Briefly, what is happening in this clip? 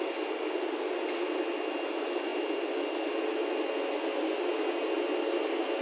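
Steady mechanical hum and hiss of a locomotive standing close by, running without change as the WAP-7 electric locomotive closes up to the coaches for coupling.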